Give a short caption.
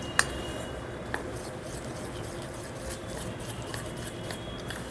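A spoon stirring gram-flour (besan) batter in a steel bowl.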